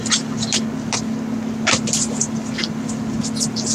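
Soft clicks and rustles of baseball trading cards and a foil pack being handled and set down on a mat by a gloved hand, a dozen or so short ticks spread unevenly, over a steady low hum.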